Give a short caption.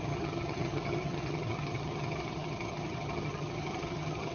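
Magimix Compact 3150 food processor running steadily, its blade grinding peanuts into peanut butter.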